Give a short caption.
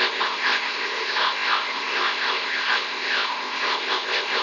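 Countertop blender running steadily, blending a liquid papaya and milk shake.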